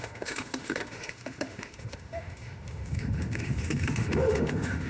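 Metal jingling and clicking from a running dog's gear, its collar and the ratchet-strap bottle toy it carries, as a German Shorthaired Pointer gallops about. About four seconds in, a louder low rush comes with a short wavering pitched sound.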